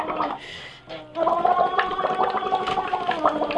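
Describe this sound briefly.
A child blowing through a straw into a cup of soapy bath water while voicing, making a pitched, bubbling gargle. There are two long blows.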